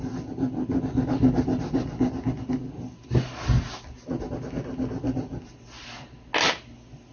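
Pastel stick rubbing across drawing paper in quick shading strokes, with a short pause and a couple of soft thumps about halfway through. A single sharp clack comes near the end, as a pastel is set down on the table.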